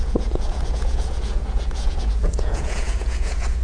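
Dry-erase marker writing on a whiteboard: a run of short, faint scratchy strokes, busiest in the second half.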